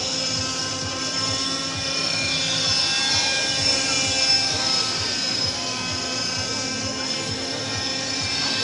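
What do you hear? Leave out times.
Radio-controlled model helicopter running with a steady high whine.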